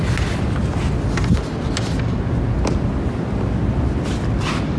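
Paper flyers being handled on a bulletin board: a few scattered light taps and rustles, with one dull thump about one and a half seconds in.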